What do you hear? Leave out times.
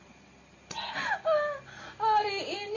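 A young woman's voice in short bursts of laughter and playful whimpering, with quiet pauses between.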